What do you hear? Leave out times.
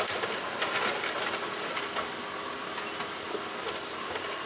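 Sony Laserdisc player's disc and loading mechanism running with its cover off, trying to spin up and play a disc.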